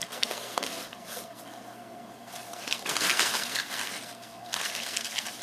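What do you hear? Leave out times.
Crumpled newspaper being rustled and pressed in as packing around a container in a styrofoam shipping box, in several bouts with short pauses between.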